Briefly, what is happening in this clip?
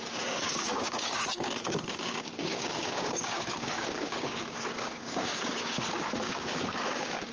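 Plastic garbage bags and cardboard boxes rustling and crinkling as hands dig through a dumpster, with packaged items and bottles knocking together. A steady low hum runs underneath.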